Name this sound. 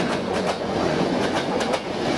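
train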